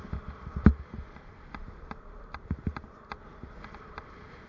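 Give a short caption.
Ride noise picked up by a camera mounted on a moving bicycle: a steady buzzing hum with irregular knocks and rattles as the bike goes over bumps in the road surface.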